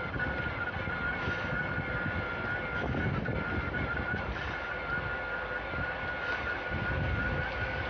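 Askoll electric two-wheeler on the move: a steady high whine from its electric motor over low wind rumble on the microphone, with a few knocks, the loudest about two and a half seconds in.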